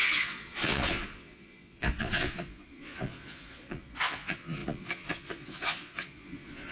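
Handling noises: a plastic parts bag rustling, then a single loud thunk about a second in, followed by scattered light clicks and knocks.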